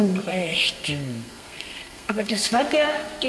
Museum, Swakopmund, Namibia - Die Deutsche Kolonialzeit....
Maria Fisch grants me a special guided tour through the Swakopmund Museum...
Maria Fisch spent 20 years in the Kavango area, first as a doctor then as ethnographer. She published many books on the history, culture and languages of the area.
3 January 2009, ~15:00